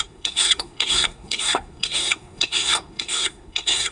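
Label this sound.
sharpening stone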